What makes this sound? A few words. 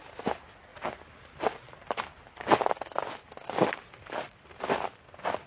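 footsteps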